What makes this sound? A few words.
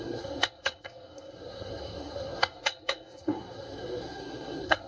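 machete on bamboo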